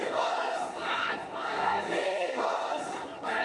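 A crowd of young men shouting together in repeated loud cries, many voices overlapping, fans cheering and chanting in a packed street crowd.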